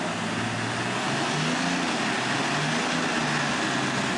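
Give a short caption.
Nissan Patrol 4x4's engine revving unevenly as it crawls through deep mud, its pitch stepping up and down under a loud rush of noise.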